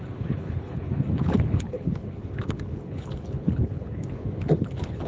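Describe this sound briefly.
Wind buffeting the microphone and small waves lapping against a small wooden boat's hull, with scattered light knocks.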